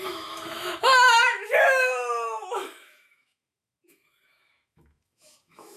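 A woman's drawn-out moaning whine of disgust after tasting awful food, about three seconds long: a strained start, then a louder wavering cry that falls away.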